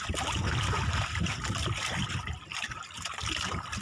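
Sea water splashing and trickling around the hull of a small outrigger fishing boat, with scattered small knocks.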